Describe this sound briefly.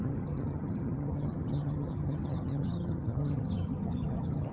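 Small birds chirping repeatedly in quick, high notes over steady outdoor background noise.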